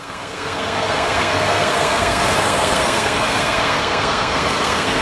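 Steady outdoor city ambience with distant traffic noise, fading in over the first second.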